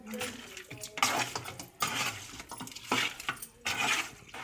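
A metal spoon stirring and scraping chicken pieces around a metal kadai as they stir-fry, in irregular strokes. Near the end the stirring stops and a steady hiss remains.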